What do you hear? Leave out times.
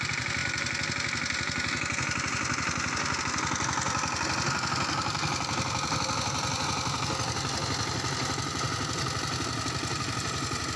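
Two-wheel power tiller's single-cylinder diesel engine running steadily as it drives across the field, growing gradually fainter as it moves away.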